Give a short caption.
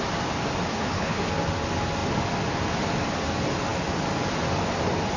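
Steady road noise inside an Orion V transit bus cruising on a wet highway: tyre hiss on wet pavement and engine noise, with a faint steady whine.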